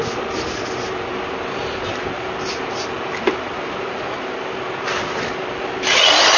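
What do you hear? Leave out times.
Handheld power tools wire-brushing and grinding rust off steel held in a vise: a motor runs loudly and steadily.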